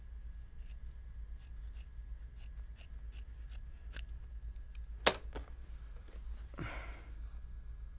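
Scissors snipping fabric to trim the bulk from a quilt seam: a run of light snips, then a louder sharp clack a little after five seconds in, followed by a brief rustle.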